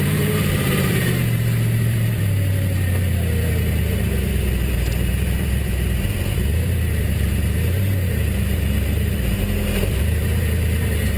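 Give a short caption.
Off-road vehicle's engine working hard through deep snow.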